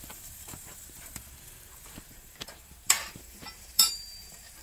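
Chopped onion frying in bacon fat in a camp cauldron over a fire, a faint sizzle with small crackles. Two sharp metallic clinks about three and four seconds in, the second ringing briefly.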